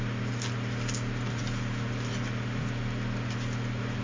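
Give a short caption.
Trading cards being handled and sorted, giving scattered faint clicks and ticks, over a steady low electrical hum.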